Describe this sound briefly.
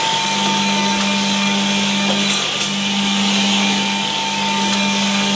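Biesse Stream B1 edgebanding machine running: a steady motor drone with a high hiss over it, dipping briefly a few times.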